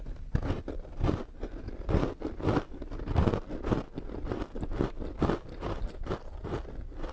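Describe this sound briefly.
Teeth biting and chewing a hard frozen ice bar dusted in matcha powder, close to the microphone.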